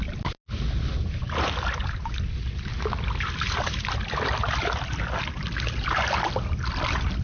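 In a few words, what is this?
water splashing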